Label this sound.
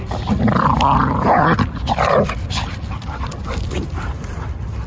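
dog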